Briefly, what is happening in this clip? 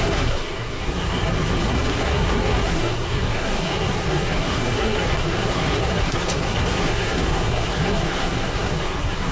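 Steady cockpit noise of an Airbus A320 taxiing on idle engines: a constant low rumble with a thin steady hum running through it.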